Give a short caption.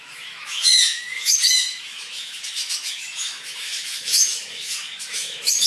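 Pet parrots squawking and chirping, with many short, high-pitched calls coming one after another.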